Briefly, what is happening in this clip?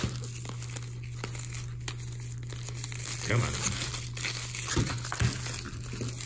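Thin plastic shrink-wrap crinkling and tearing as it is peeled off a cardboard trading-card box, with scattered sharp snaps and crackles. A steady low hum runs underneath.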